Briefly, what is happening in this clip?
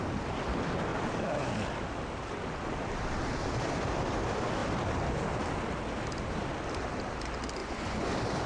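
Surf washing in over the stone blocks of a rock jetty, swelling and easing with each wave.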